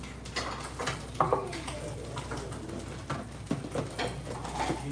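Serving-counter clatter: a ladle, a ceramic bowl and a plastic container knock and clink in scattered short strokes as boiled chickpeas are scooped from a pot into the bowl and set down.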